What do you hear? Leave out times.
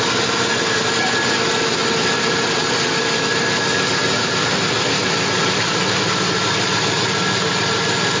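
A 1967 Pontiac Parisienne's 283 cubic-inch small-block V8 with a two-barrel carburettor idling steadily.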